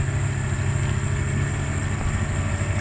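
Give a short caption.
A small boat engine idling steadily with an even low hum.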